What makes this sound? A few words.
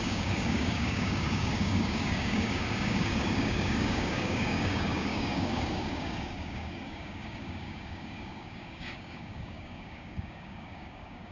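freight train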